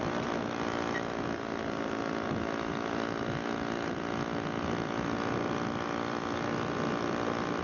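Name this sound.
moped engine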